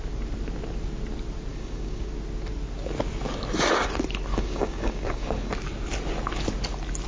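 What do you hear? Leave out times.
Crunching and chewing of crisp deep-fried food (battered fried jelly and fish cake), a scatter of sharp crisp bites and chews.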